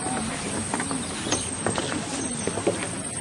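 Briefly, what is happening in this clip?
Footsteps knocking irregularly on wooden boardwalk planks, with a steady high-pitched whine behind them.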